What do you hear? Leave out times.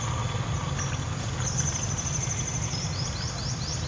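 Outdoor ambience with a steady low rumble.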